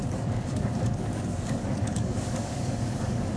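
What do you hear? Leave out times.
Alaska Railroad passenger train rolling across a steel truss bridge: a steady rumble of wheels on rails, with a faint steady tone over it.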